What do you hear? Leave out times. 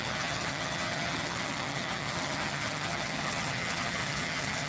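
Foden articulated lorry's diesel engine running steadily as it drives slowly past close by, pulling a box trailer, with tyre and road noise.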